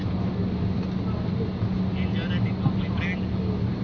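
Steady low drone inside an airliner cabin, with faint voices about halfway through.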